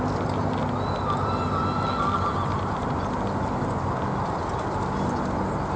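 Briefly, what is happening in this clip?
A pair of carriage-driving ponies trotting past on a sand arena, with hoofbeats and the carriage running behind them.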